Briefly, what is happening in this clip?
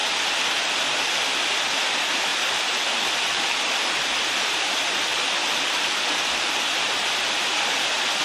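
Waterfall pouring steadily.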